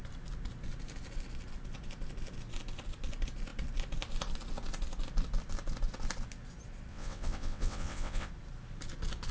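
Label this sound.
paintbrush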